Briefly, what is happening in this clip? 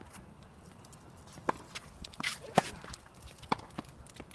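Tennis rally.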